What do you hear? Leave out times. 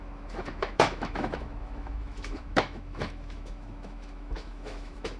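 Scattered sharp clicks and knocks of a plastic front bumper cover being pushed and seated against the car, about seven in all, over a faint steady hum.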